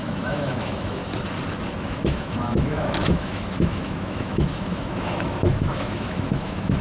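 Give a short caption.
Marker pen drawing on a whiteboard. It starts as a faint scratch.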